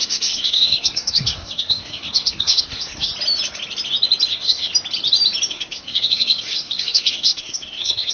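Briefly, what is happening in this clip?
Several European goldfinches singing and twittering together.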